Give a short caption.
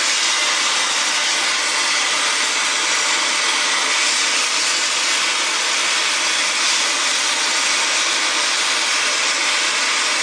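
Oxyacetylene torch flame hissing as it heats a small cast iron piston ring.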